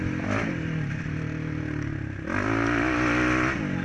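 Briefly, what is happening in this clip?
Yamaha trail bike's engine rising and falling in pitch again and again as it accelerates, shifts and backs off, with the bike's chassis clattering and knocking over rough ground.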